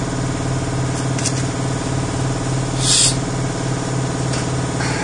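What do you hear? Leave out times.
Steady low machine hum, an even drone with a strong low tone and overtones, from the motor equipment of an airbrushing spray booth.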